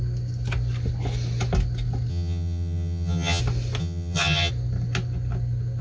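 Scattered small clicks and taps of needle-nose pliers and chain brake parts being worked into a Stihl chainsaw's plastic housing, with one sharper click about four seconds in. A steady low hum runs underneath.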